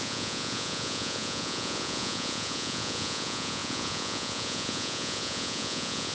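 Steady rush of flowing water from a rocky mountain stream, an even hiss with no breaks.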